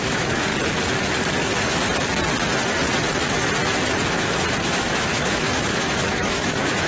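Steady loud rushing noise of offshore powerboat engines running, mixed with wind buffeting the microphone, with a couple of faint clicks.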